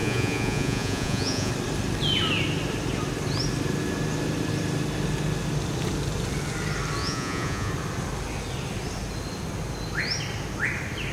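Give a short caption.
Forest ambience: birds calling.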